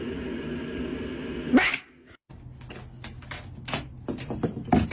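Domestic cat sounds across two short clips: a steady low sound ending in a sudden loud cry about one and a half seconds in, then, after a brief break, a string of knocks and taps as a cat leaps at a wall.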